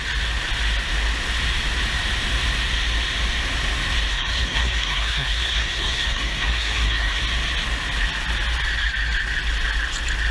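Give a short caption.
Racing kart engine running hard, heard from the kart's own onboard camera with heavy wind buffeting on the microphone.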